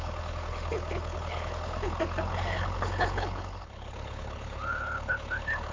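Tractor engine idling with a steady low rumble that drops out for a moment about two-thirds of the way through. A few short, high whistled notes come in near the end.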